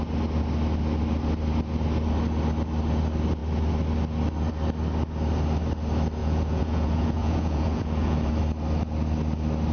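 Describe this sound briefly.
Cessna 172 Skyhawk's piston engine and propeller droning steadily in cruise, heard inside the cabin as a loud, even low hum.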